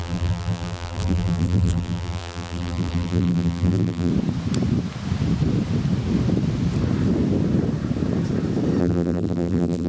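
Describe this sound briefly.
Wind buffeting the microphone outdoors.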